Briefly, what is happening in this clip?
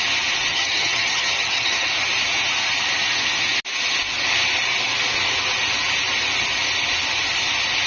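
Large vertical band sawmill running steadily, its blade ripping lengthwise through a teak log.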